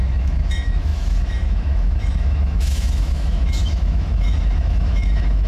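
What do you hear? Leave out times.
Diesel locomotives of an approaching freight train, their engines rumbling louder as they near.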